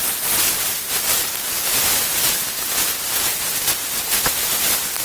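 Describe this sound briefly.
A steady high hiss with dense crackling clicks throughout, like static.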